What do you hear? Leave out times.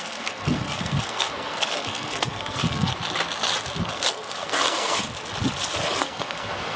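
Thin plastic packaging crinkling and rustling as hands open a packet and pull out a microfiber hair wrap towel, with many short crackles.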